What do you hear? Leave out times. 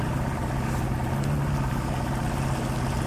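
Outboard motor running steadily at low trolling speed, a constant low engine tone with no change in pitch.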